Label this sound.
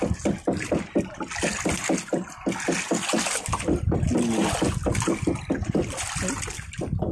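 boat engine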